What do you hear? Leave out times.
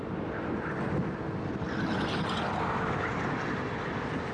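Motorbike engine running steadily at highway cruising speed, heard from the rider's position.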